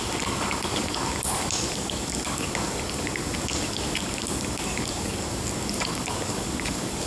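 A baby macaque chewing soft fruit: faint, irregular wet smacking clicks, several a second.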